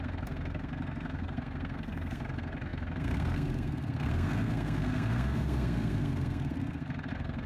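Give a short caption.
Four-cylinder diesel engine of a 1999 Iveco-Ford 75E14 7.5-tonne lorry idling with a steady, even beat.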